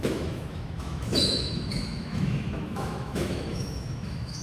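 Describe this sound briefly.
A few scattered thuds of a squash ball and footsteps on the hardwood court floor, with short sneaker squeaks.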